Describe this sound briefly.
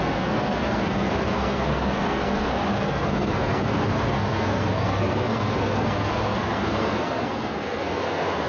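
Steady rush of a fast mountain river over rapids.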